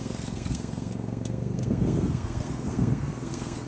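Car engine idling with a steady low hum, heard from inside the vehicle.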